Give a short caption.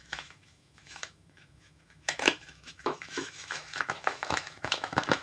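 A Palmolive soap bar's paper wrapper being crinkled and torn open by hand, in two long spells of rustling.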